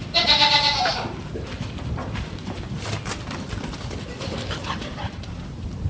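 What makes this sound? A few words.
goat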